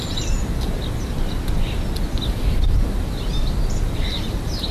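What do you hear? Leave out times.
Small garden songbirds calling with short, high chirps and twitters, over a low steady rumble.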